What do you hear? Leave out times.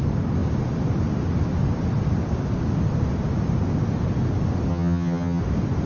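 Steady pink noise: a constant, unchanging hiss, heavier in the low end than in the highs, with no rises, breaks or other events.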